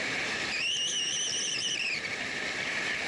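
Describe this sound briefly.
Steady wind and road noise from a motorcycle riding at speed.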